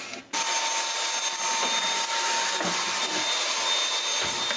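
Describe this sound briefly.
Cloth wiping a cupboard shelf: bursts of rubbing and scrubbing with scattered knocks.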